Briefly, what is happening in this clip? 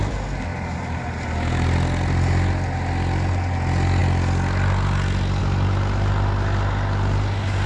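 Massey Ferguson 241 tractor's three-cylinder diesel engine running steadily while pulling a 16-foot trolley.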